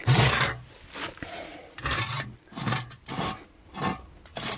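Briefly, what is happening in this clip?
Galvanised steel cover plate on a concrete pipe trap scraping over the concrete as it is slid open by hand: a run of about ten short rasping scrapes.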